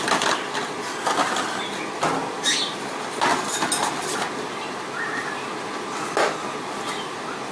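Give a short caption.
An Amazon parrot battering a cardboard cracker box inside a wire cage: irregular bursts of sharp knocks and rattles as the box hits the cage bars and the wire floor grate, with quieter pauses in between.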